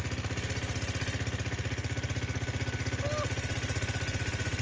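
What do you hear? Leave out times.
Small boat-mounted engine running steadily, driving a water pump that sprays canal water through a nozzle with a rushing hiss.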